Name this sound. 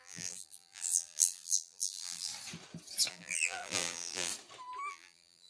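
monkey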